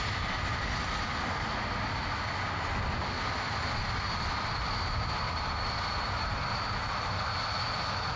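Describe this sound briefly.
Avro RJ85's four Honeywell LF507 turbofans running at taxi power as the airliner turns onto the runway.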